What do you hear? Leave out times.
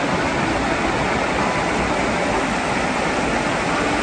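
Steady rushing noise of water falling and running down a waterfall.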